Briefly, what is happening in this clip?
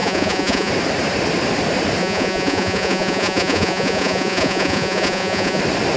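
Steady rush of water pouring over a river weir's spillway.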